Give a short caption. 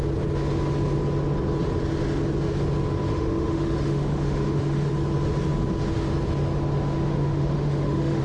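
A 200 hp Mercury outboard motor pushing a center-console boat at a steady cruise.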